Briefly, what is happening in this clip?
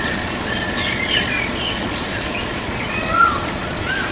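Forest birds singing.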